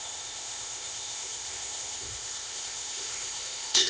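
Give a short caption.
Chicken pieces sizzling as they fry in hot oil in a large metal pot.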